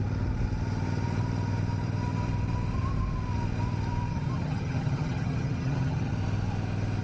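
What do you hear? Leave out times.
Royal Enfield Super Meteor 650's 648cc parallel-twin engine and exhaust running steadily as the motorcycle rides along a street.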